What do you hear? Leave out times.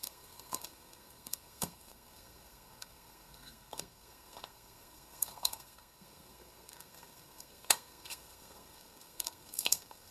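Masking tape being peeled and torn off a freshly lacquered oil cooler: short crackling pulls and scattered small clicks.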